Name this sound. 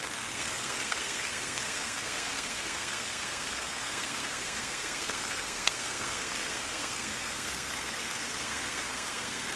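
water spray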